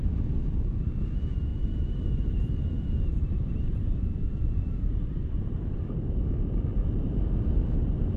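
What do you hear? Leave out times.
Airflow buffeting a pole-mounted action camera's microphone during a tandem paraglider flight, a loud, steady, low rumbling wind noise.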